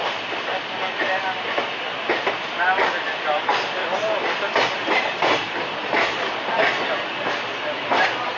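Indian Railways express passenger coach running at speed, heard from its open door: a steady rush of running noise with the wheels clacking sharply over rail joints at uneven intervals.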